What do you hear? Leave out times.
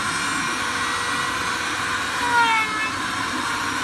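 Handheld power tool cutting an MDF board, its motor a steady high whine that sags slightly in pitch now and then, with the hiss of a dust extractor drawing through its hose.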